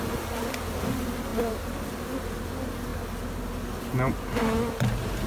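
A mass of honeybees buzzing steadily, a dense hum from the opened colony. A sharp knock about four and a half seconds in.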